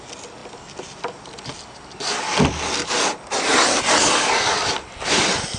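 Hands rubbing and smoothing the sides of a damp plaster mound: a run of rasping strokes that starts about two seconds in, with short breaks between them and one low thump early in the run.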